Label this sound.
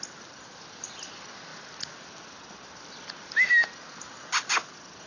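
whistling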